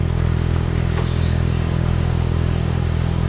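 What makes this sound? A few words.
hum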